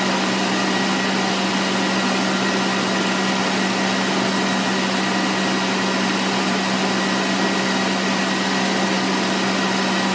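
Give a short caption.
Steady hum of running lab equipment: a constant low drone with a few fainter higher tones over an even, fan-like hiss.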